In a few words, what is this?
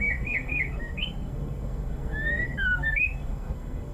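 white-rumped shama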